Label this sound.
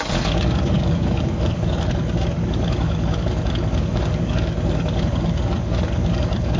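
car engine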